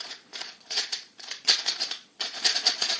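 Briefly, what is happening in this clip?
A MoYu RS3 M 2020 3x3 speedcube being turned very fast in a solve.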